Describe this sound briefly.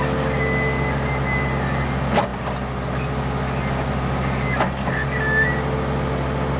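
Case N Series backhoe loader's diesel engine running steadily under load while the backhoe digs.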